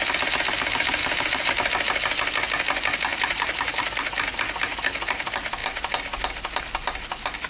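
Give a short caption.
Bing vertical toy steam engine running down with its burner removed: a fast, even beat of exhaust chuffs and clicks that slows steadily and grows fainter as steam pressure drops and the flywheel loses speed.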